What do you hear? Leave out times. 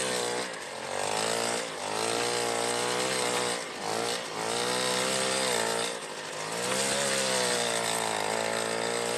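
Small Piaggio engine running under throttle, its pitch rising and falling as it revs.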